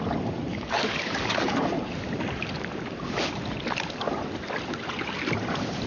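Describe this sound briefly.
Water slapping and lapping against the hull of a small rigid inflatable boat with its engine off, in irregular splashes, with wind buffeting the microphone.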